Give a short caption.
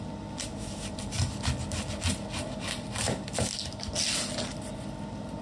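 A kitchen knife cutting an onion on a plastic cutting board and the onion's dry papery skin being peeled and torn away: irregular sharp knife taps, crackling and scraping.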